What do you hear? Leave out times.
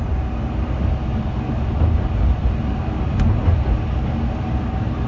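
Yuri Kogen Railway YR-2000 diesel railcar under way, heard from inside the car: a steady low rumble of the engine and the wheels on the rails.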